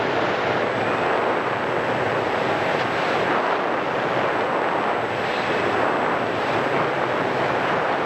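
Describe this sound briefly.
Airflow rushing over the onboard camera of a Sky Surfer RC glider in flight with its electric motor throttled back.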